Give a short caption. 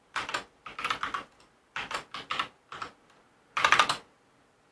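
Computer keyboard typing: irregular runs of faint keystrokes separated by short pauses.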